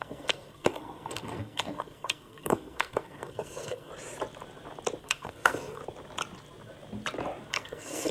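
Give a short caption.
A person eating close to the microphone: chewing and biting, with frequent short crunchy clicks.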